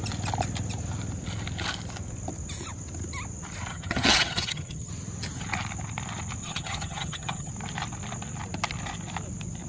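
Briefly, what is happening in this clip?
Stray dogs eating dry kibble from plastic bowls.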